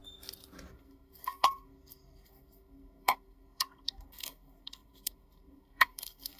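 People eating a meal with spoons and plates: scattered light clicks and clinks of cutlery on dishes, one ringing briefly, with faint chewing between them.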